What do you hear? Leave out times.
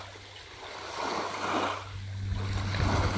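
Kayak paddle strokes in calm lake water.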